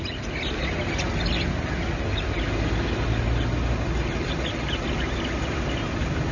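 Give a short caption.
Caged budgerigars chirping and chattering.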